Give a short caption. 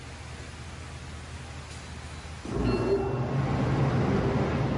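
Washworld Razor touchless car wash spraying: a steady hiss of water.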